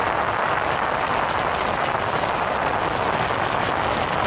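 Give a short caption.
Steady rush of wind and road noise on a motorcycle-mounted camera while the bike is under way at speed.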